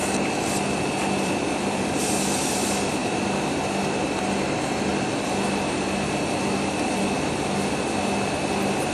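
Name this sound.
machine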